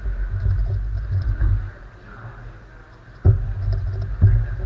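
Magnetic X-Man Galaxy Sculpted megaminx being turned quickly by hand, its pieces clicking and clacking, with low thuds carried through the table. There is a brief lull in the middle, then two sharper knocks about a second apart near the end.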